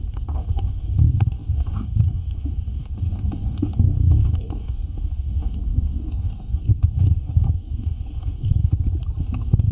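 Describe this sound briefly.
Underwater ambience picked up by a camera in a waterproof housing: low rumbling swells of water movement with scattered crackling clicks.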